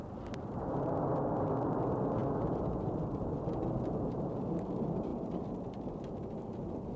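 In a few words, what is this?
thunder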